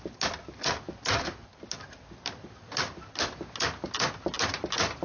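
Sharp clicks and knocks, about two to three a second, from a hand tool working at the metal clamp hardware of an overhead electrical service drop, trying to free the line from its eye bolt. The clamp is not coming loose.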